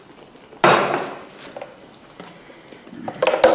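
Handling of a blender jar over a stainless steel pan: one sharp knock about half a second in, then a quick run of knocks and clatter near the end as the jar is tipped over the pan and its liquid begins to pour in.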